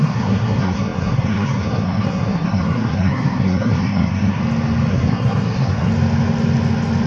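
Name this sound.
motor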